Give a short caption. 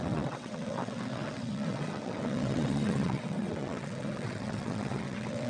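ATV engine running while riding, its pitch rising and falling with the throttle, with rushing wind noise.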